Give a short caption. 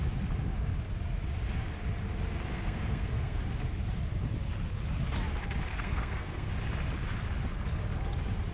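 Mountain bike descending a loose dirt trail at speed: a steady rush of wind on the microphone and a low rumble of tyres rolling over dirt and stones, with a couple of sharp knocks as the bike hits rocks.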